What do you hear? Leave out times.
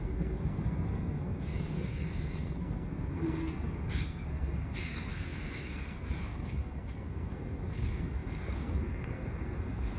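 Slow-moving mixed freight train's cars rolling past: a steady rumble of steel wheels on the rails.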